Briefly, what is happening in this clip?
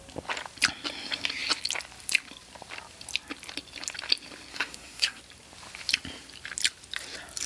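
Close-miked eating of curry pad thai noodles: wet chewing with many small mouth clicks and a few louder slurps as noodles are drawn in from chopsticks.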